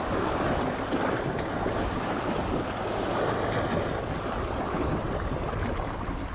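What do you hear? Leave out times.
Sea waves washing in steadily, with wind buffeting the microphone.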